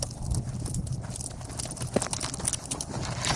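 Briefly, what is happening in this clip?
Irregular crunching of footsteps on dry leaves and dirt, with the crinkle of a plastic ground tarp being handled.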